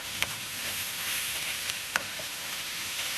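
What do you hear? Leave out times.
Steel spatula scraping and clacking against a wok as chopped cow eyeballs in chili paste are stir-fried.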